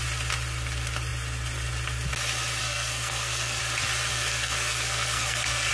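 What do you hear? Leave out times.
Steak searing in a frying pan.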